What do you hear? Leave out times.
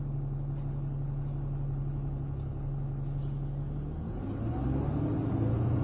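City bus diesel engine running at a steady idle, heard from inside the passenger saloon.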